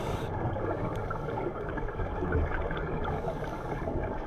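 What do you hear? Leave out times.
Underwater sound of scuba divers breathing through regulators: a steady muffled bubbling rumble of exhaled air.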